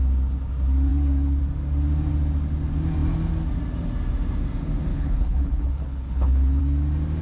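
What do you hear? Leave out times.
Porsche Cayman race car's engine heard from inside the cabin, with a deep rumble throughout; its pitch rises and falls several times as the throttle is applied and eased off.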